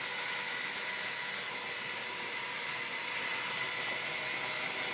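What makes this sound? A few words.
sawmill saw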